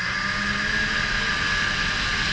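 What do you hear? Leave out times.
Ski-Doo snowmobile engine idling.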